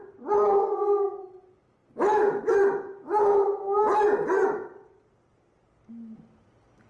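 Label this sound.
dog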